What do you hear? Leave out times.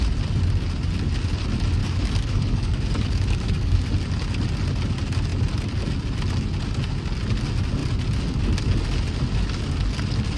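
A car driving in the rain: a steady low rumble of the car on the road, with an even hiss of rain and wet road over it.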